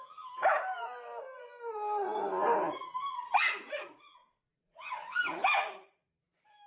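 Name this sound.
dog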